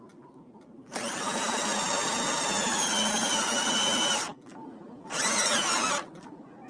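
Makita 12 V cordless drill driving a stepped pocket-hole bit through a board in a pocket-hole jig: one long run of about three and a half seconds whose motor whine drops in pitch as the bit bites, then two short bursts, then a fresh start near the end.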